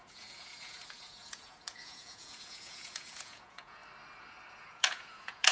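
Small geared electric motor of a remote-control toy train whirring as it runs, dropping off about three seconds in, with a few light ticks. Two sharp clicks near the end are the loudest sounds.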